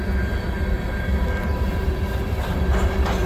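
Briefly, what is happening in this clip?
Empty covered hopper cars of a freight train rolling past with a steady low rumble.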